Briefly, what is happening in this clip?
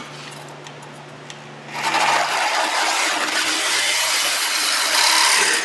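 A power cutting tool slicing through the rusted steel rear exhaust pipe of a 2014 Subaru Outback.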